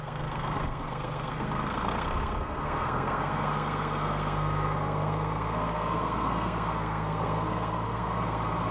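Massey Ferguson 1740M's three-cylinder 1.7-litre diesel engine running as the tractor drives. Its pitch steps up about three seconds in, then holds steady.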